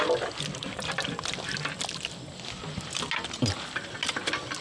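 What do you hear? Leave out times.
Cooked mutton masala scraped off a plate onto rice in a large aluminium biryani pot and spread with a metal spoon: irregular clinks, knocks and scrapes of metal on the pot.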